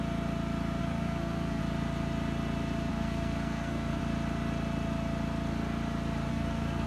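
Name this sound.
loader engine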